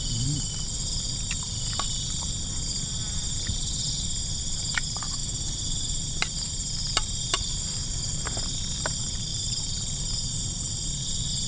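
A steady, high-pitched insect chorus, with scattered light clicks of a spoon against a plate.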